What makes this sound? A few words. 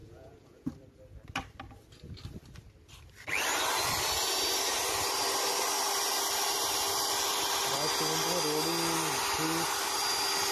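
paddle mixer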